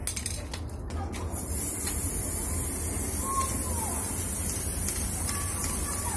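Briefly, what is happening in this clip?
Aerosol spray-paint can hissing in three long bursts with short pauses between.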